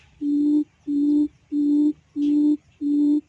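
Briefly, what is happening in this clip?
Quail call played on a loop as a trapping lure.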